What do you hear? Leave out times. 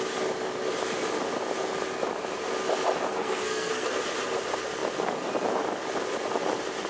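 Outboard motor of an 18 ft alloy long boat running under way at a steady cruising speed, a constant droning note over wind and water rush.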